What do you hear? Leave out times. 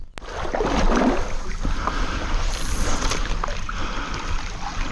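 Water noise from wading in a trout stream.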